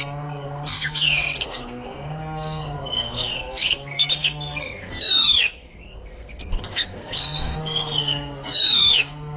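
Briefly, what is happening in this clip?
Oriental magpie-robin (kacer) calling loudly.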